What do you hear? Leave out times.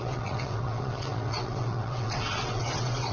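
A metal fork clicking and scraping against a ceramic plate while cutting through a cooked ravioli, over a steady low hum.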